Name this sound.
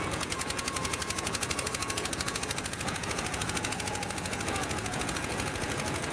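boat engine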